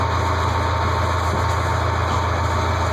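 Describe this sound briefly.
A steady low rumble over a constant hiss, with no break or change.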